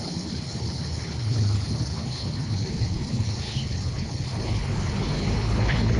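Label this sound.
vehicle engine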